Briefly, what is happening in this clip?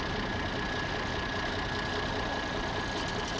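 Surf breaking.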